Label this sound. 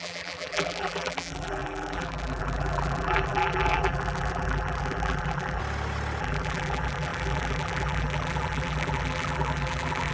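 truck engine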